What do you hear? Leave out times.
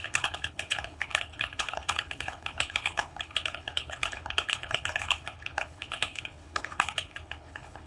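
Typing on a mechanical keyboard with Minterly Seal linear switches lubed with Krytox 205g0, on an FR-4 plate: a fast, steady run of key strokes, broken by a few short pauses.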